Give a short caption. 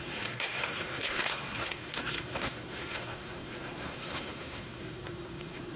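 Light metallic clicks and clinks as a steel coil seat spring, its nut and a wrench are handled and the wrench is fitted to the nut.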